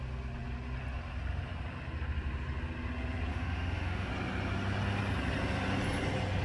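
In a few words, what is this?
ambulance engine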